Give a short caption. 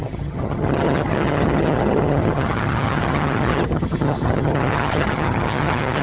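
Wind buffeting the microphone over the rush of water along the hull of an IMOCA 60 racing yacht sailing fast through the sea.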